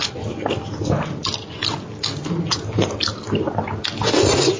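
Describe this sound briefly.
Close-miked wet chewing and mouth smacks of spicy braised sheep's head meat.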